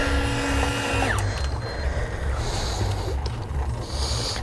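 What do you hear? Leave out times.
Electric fishing reel's motor whining steadily as it winds line in.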